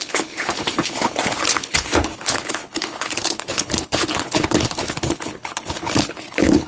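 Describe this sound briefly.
A mailed package being torn open and unwrapped by hand: continuous irregular crinkling and tearing of the wrapping.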